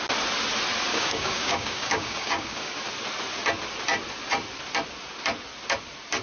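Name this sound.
knocking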